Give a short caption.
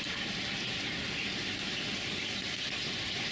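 Steady low hiss of background noise with faint, scattered light ticks and crackles.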